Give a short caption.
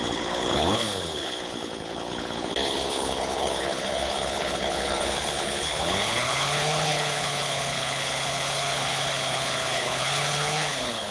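Small two-stroke carving chainsaw cutting into Douglas fir, the throttle opened and let off over and over.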